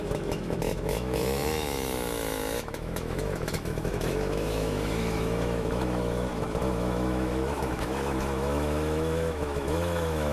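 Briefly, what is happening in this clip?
Suzuki Max 100's two-stroke single-cylinder engine running as the bike is ridden along a gravel track, its pitch rising and falling with the throttle. Wind buffets the microphone.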